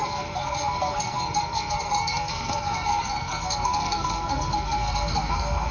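Bells on a herd of goats and sheep clinking continuously as the animals walk, with a short rising bleat at the start and a wavering bleat about four seconds in.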